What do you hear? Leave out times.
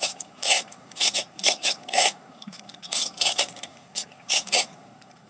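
A V-Cube 7x7x7 puzzle cube's plastic layers clicking and clacking as they are turned rapidly during a speedsolve, in quick bursts of turns.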